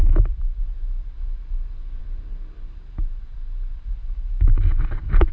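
Wind buffeting an action camera's microphone: a steady low rumble, with two louder gusts, one right at the start and one near the end.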